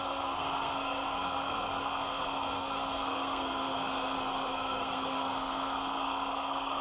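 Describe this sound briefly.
A drill's motor starts up and runs at a steady whine as a Walter split-point HSS twist bit bores dry into a hardened tool-steel wrench, with no lubricant.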